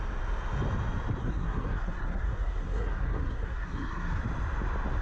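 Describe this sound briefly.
Steady wind noise on the microphone of a rider on a Bluetran Lightning 72V electric scooter moving at speed, with a heavy low rumble beneath.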